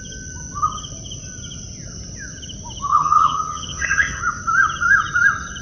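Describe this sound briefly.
Birds calling outdoors.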